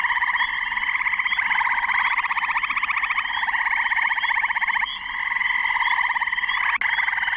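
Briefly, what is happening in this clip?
Pond chorus of tree frogs, spring peepers among them.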